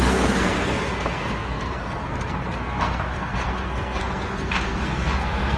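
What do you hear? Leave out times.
Road traffic at a city crossing.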